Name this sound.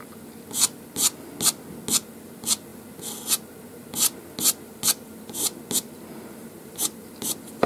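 pastel pencil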